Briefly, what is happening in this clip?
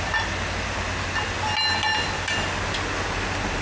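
Metal clutch parts clinking and ringing as an ORC single-plate metal clutch disc and clutch cover are handled and set onto a lightweight steel flywheel.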